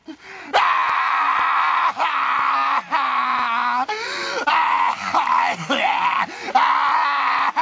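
A grown man imitating a baby, crying and wailing loudly on one steady pitch in long held cries with short breaks for breath, starting about half a second in.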